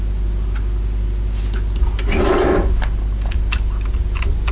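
Sparse, faint clicks of a computer mouse and keyboard as an answer is typed into a web form, with a short, louder rush of noise about halfway through.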